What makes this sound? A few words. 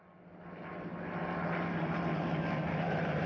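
engine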